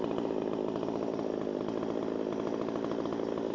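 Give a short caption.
Chainsaw idling steadily, without revving or cutting.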